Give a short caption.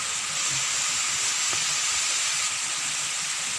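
Heavy rain falling steadily, an even rushing hiss with no let-up.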